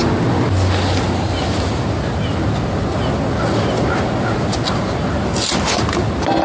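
A few sharp metal clicks and a short rattle from a razor blade being handled and fitted in its holder, the loudest click a little before the end.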